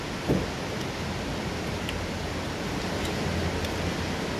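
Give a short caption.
Steady rush of a tall waterfall and the white-water river at its foot, a deep even noise.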